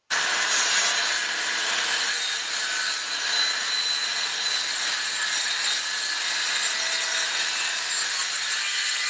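Handheld circular saw ripping a strip from 15 mm marine plywood along a clamped straightedge, running loud and steady through the cut after starting a moment in.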